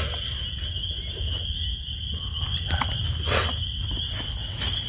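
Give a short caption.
A steady, high-pitched chorus of calling frogs that does not let up. Over it come scattered light clicks and a rustle.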